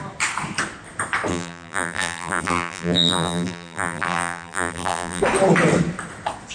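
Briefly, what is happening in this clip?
A table tennis ball clicking off the table and the players' bats in rallies, a string of short, sharp clicks.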